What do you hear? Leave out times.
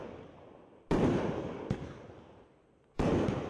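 A 21-shot consumer fireworks cake with mixed 0.8-inch and 1.2-inch tubes firing.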